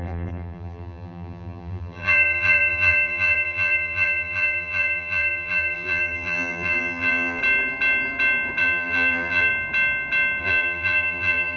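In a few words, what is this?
crossing bell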